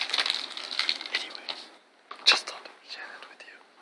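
A person whispering for about two seconds, then a single sharp click about halfway through.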